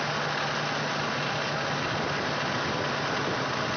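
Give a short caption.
John Deere 730's two-cylinder gasoline engine running steadily as the tractor drives along.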